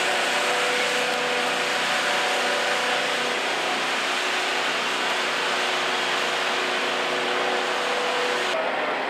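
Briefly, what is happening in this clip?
Fire engines and their pumps running steadily, a loud mechanical drone with several steady engine tones.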